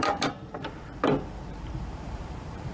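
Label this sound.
record player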